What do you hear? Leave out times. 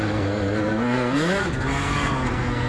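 KTM 150 XC-W's single-cylinder two-stroke engine under way, revving up and down constantly as the throttle is worked and gears change on rough trail.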